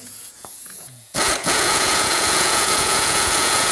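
After a few faint handling clicks, a pneumatic air wrench starts about a second in and runs steadily, spinning a priming tool in the distributor hole that drives the engine's oil pump. This is the oil system being primed: oil pressure is building before the distributor goes in.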